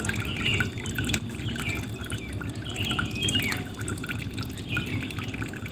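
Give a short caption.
Running water trickling and splashing, a dense, irregular patter of small drips and plinks.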